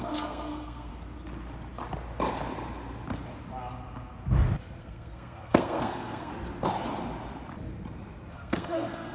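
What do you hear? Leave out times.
Tennis balls struck by racquets and bouncing on an indoor hard court, a series of sharp hits that echo in the hall.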